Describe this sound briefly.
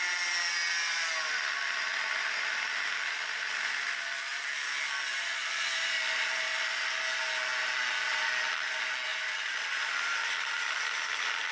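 Power tool cutting into the metal of an oxygen tank: a loud, steady grinding with a whine that wavers in pitch.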